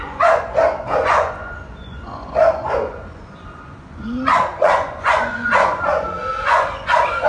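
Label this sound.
dog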